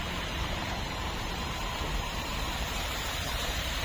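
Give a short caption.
Steady road traffic noise as cars and trucks drive through a flooded road, tyres running in water.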